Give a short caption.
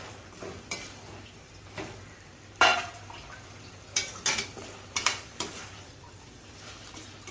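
Boiled mutton pieces being stirred and sautéed in a stainless steel kadai of fried onion and tomato over a steady sizzle.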